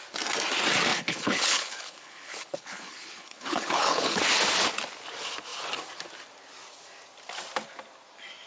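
Black plastic tub being tipped upside down and knocked against a wheelbarrow, with scraping and rustling as the potting soil and root ball slide out. It comes in two main bursts, the louder about three and a half seconds in, followed by a few smaller knocks.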